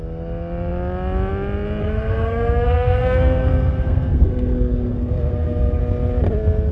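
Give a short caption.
BMW S1000R's inline-four engine through an Akrapovic full exhaust, running under load while riding. Its pitch climbs in repeated pulls, stepping at each gear change.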